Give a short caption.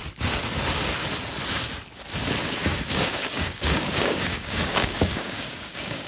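Thin plastic bag crinkling loudly and continuously as raw chicken pieces and seasoning are kneaded inside it by hand.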